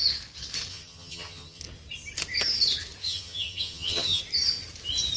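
Small birds chirping repeatedly in short, high notes, over brief rustles and snaps of leafy sprigs being plucked by hand from a shrub.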